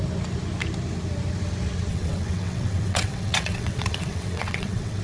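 A few sharp clicks of drawing tools being handled at a drawing board: two louder clicks a little over three seconds in, then several lighter ones, over a steady low background hum.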